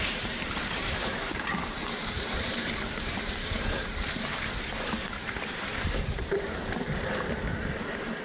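Wind buffeting the microphone of a camera riding along on an e-mountain bike, a steady rushing with gusty rumble and the rolling of tyres on the trail. Scattered light clicks, and a sharper knock about six and a half seconds in.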